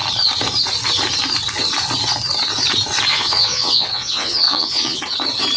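Birds chirping over and over in quick short calls, with a wooden spatula scraping and stirring thick semolina upma in an aluminium kadai.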